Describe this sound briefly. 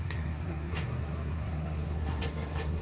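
John Deere 2025R compact tractor's three-cylinder diesel engine running steadily while it pulls a Frontier GM1072 rear finish mower cutting tall grass.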